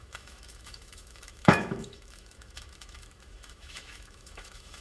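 A nonstick frying pan gives one sharp clink with a brief ring about one and a half seconds in, among faint crackling of cooking oil warming in the pan.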